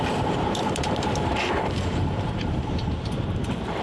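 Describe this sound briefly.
Fishing boat's engine running with a steady low rumble, with a few light clicks over it.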